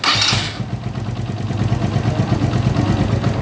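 Suzuki GS150 SE's single-cylinder four-stroke engine starting with a loud burst about a quarter-second in, then running at idle with a steady rapid beat. A second short burst comes near the end. The engine is run to check the newly fitted tachometer cable.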